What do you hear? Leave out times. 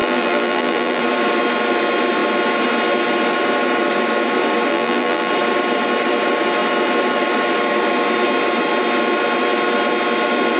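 Electric motor of a woodworking machine running steadily: a constant whine made of several steady tones over a noisy hiss, with no change in speed or load.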